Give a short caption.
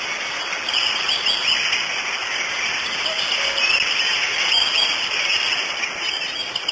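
Birds chirping and trilling, with short calls repeating through, over a steady hiss of insects.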